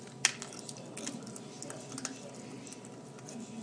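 Puppy eating dry kibble from a stainless steel bowl: faint, irregular crunching and clicking of kibble against the metal, with one sharper click about half a second in.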